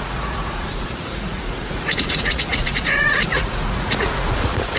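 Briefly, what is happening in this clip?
Domestic animal calls.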